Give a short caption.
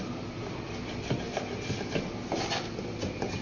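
Kitchen knife chopping a red onion on a wooden cutting board: a run of quick knife strikes on the wood, some of them sharper and louder.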